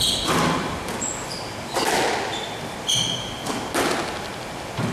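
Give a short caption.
Squash rally.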